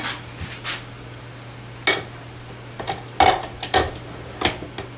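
Stand mixer's flat beater attachment being fitted in place of the whisk: a series of sharp clicks and clanks of the beater on the mixer and its stainless steel bowl, a few near the start and the loudest cluster from about three seconds in.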